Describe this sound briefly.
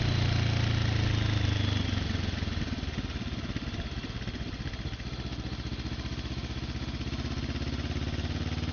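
2023 Honda CL500 parallel-twin engine running through an Arrow aftermarket exhaust while riding.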